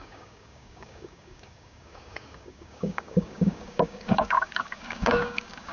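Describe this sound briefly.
Water splashing and sloshing in irregular bursts as a hooked tench thrashes at the surface and is brought into a landing net.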